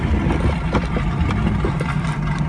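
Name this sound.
vehicle engine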